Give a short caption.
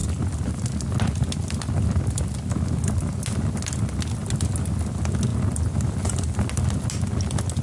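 Melted plastic of a small fan burning: a steady low flame rumble with sharp crackles and pops at irregular intervals, the loudest a little past the three-quarter mark.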